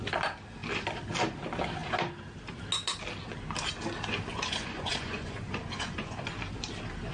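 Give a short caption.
Close-miked eating of pan-fried dumplings: chewing.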